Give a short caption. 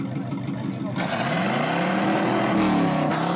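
An old Oldsmobile fastback's V8 idling steadily through a row of short open exhaust pipes.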